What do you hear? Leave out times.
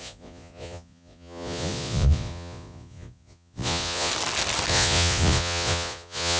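Plastic snack wrappers and packaging crinkling, rustling and tearing as the items are handled out of a cardboard box.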